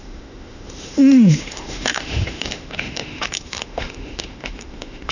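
Crunching and cracking of a chocolate-coated ice cream bar's shell being bitten and chewed, a scatter of small sharp clicks. About a second in, the loudest sound is one short vocal sound that falls in pitch.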